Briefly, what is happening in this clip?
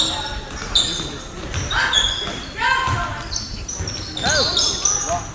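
Basketball being dribbled on a hardwood gym floor, with sneakers squeaking and voices from players and spectators echoing in a large gym.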